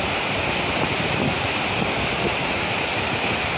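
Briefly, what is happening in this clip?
Muddy floodwater of a swollen river rushing past in a steady, even roar of water.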